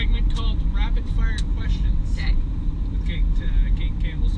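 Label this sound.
truck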